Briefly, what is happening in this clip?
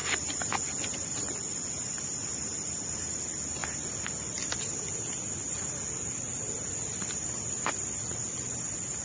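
Insects droning steadily at a high pitch.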